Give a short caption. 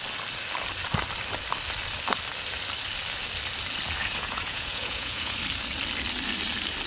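Griddle pan sizzling on a camping stove.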